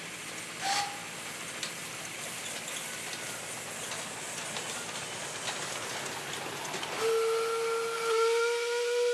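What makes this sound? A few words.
steam whistle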